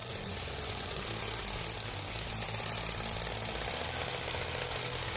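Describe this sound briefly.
An engine running steadily with a fast, even rattle.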